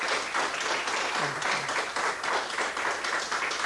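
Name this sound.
applause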